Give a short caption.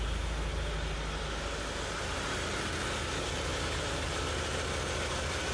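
A 1985 Corvette's 5.7-litre tuned-port-injected V8 is started with the key after a few faint dash chimes.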